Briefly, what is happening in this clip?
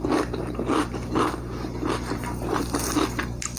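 Close-miked chewing and biting of fried duck, with irregular wet mouth clicks and smacks over a steady low hum.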